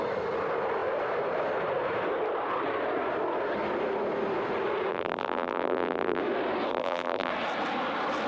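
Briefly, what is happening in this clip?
Eurofighter Typhoon's twin EJ200 jet engines roaring on afterburner as the jet manoeuvres overhead: a loud, continuous roar that swells and shifts as it turns.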